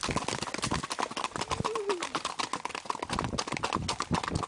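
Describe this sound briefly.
Tennessee walking horse's hooves striking a gravel road at the rack, a fast, even four-beat gait: a rapid, steady run of hoofbeats.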